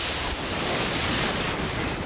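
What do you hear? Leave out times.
Thunderclap: a sharp crack that fades into a long, low rumble.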